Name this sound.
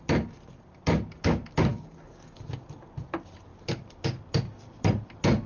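hammer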